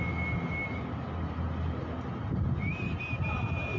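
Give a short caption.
A person whistling a tune in two short phrases over a steady low rumble.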